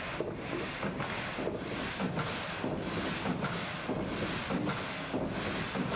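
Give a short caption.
Water-powered vertical frame saw cutting through a log.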